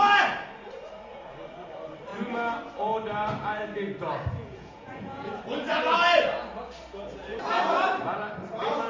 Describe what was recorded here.
Fans @ Zabo Eintracht. Last minute of the EM semifinal Germany vs. Turkey.